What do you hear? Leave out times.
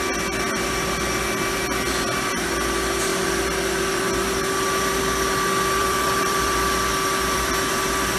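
Star SST-16 CNC Swiss-type lathe running its machining cycle: a steady machine hum and whine of several fixed tones over an even hiss, with a few faint ticks.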